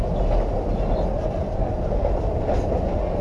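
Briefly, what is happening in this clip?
Durango & Silverton narrow-gauge passenger train rolling along the track, heard from aboard.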